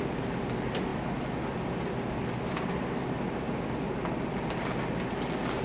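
Steady low room hum with a faint held tone, and scattered faint clicks and clinks as a cat rolls and bites at a fabric catnip toy on the floor.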